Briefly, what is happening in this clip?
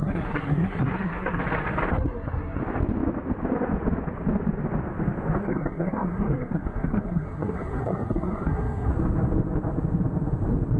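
Thunder rumbling and rolling almost without a break, with crackles and sharper peaks scattered through.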